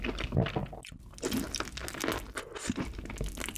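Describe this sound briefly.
Close-miked eating of barbecue-glazed chicken: biting and chewing with dense, irregular crunching and wet clicking, pausing briefly a couple of times.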